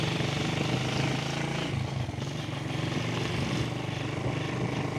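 Small motorcycle engine running steadily at riding speed, a constant low hum, with wind rushing over the microphone.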